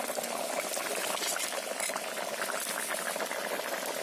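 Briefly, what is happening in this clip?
Fish curry boiling hard in a wide metal kadai, a steady bubbling. Over it come frequent sharp clinks of a metal spatula against a steel plate and the pan as fried fish are slid into the curry.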